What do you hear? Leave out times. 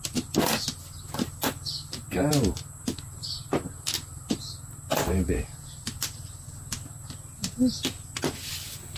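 Mahjong tiles clacking on a felt-topped table as players draw and discard, sharp irregular clicks throughout, over a steady low hum.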